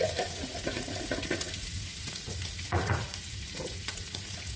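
Beef and chorizo with a spoonful of minced garlic sizzling steadily in a nonstick frying pan, with scattered small crackles. Two sharp taps about three seconds in are the loudest sounds.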